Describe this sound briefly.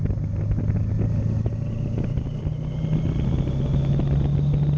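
Motorcycle engine running at road speed under wind and road noise.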